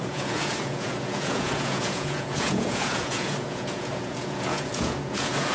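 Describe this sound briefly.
Packing wrap rustling and crinkling as it is pulled and handled inside a cardboard box, with the box's cardboard scraping now and then.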